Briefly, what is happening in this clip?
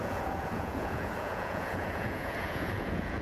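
Passenger train running at speed, heard from an open carriage window: a steady rumble of wheels rolling on the rails mixed with rushing air.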